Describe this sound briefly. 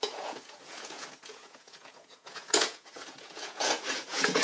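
Cardboard retail packaging of a CPU cooler being handled: the outer box pulled open and the inner cardboard box slid out.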